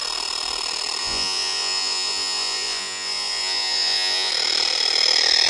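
Retekess V115 portable radio's speaker hissing with steady static and a thin high whine, tuned to a frequency with no station; it gets a little louder near the end.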